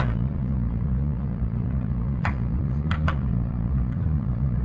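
A few short, light clicks as a small metal wrench works a black plastic push clip loose from the edge of a car fender: one near the start, one about halfway, then a quick pair. A steady low hum runs underneath.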